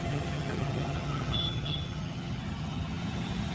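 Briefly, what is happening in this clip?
Electric rotary car polisher running steadily, its foam pad buffing car body paint, with small shifts in the motor's pitch as it is pressed and moved over the panel.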